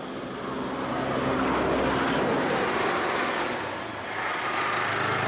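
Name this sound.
vehicle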